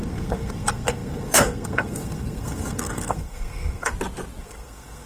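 Light clicks and knocks of a metal bracket being handled and fitted onto threaded studs, with one sharp click about one and a half seconds in and a couple more later, over a low rumble that fades in the last two seconds.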